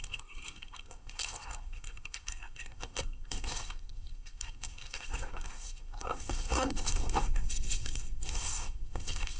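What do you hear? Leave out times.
A sheet of grid paper being folded and creased by hand: irregular rustling as fingers press and run along the folds, in stretches broken by short pauses.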